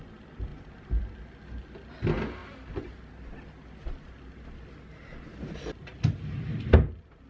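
Footsteps on a floor as someone walks into a bedroom, then a few short knocks and rustles as a bundle of laundry is put down on the bed, the loudest knock coming near the end.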